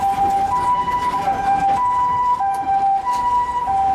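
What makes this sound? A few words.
ambulance siren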